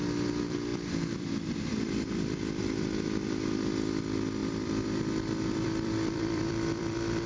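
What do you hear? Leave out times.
Kawasaki KLX250SF's single-cylinder four-stroke engine, fitted with a Muzzy aftermarket exhaust, running steadily while the motorcycle cruises at road speed.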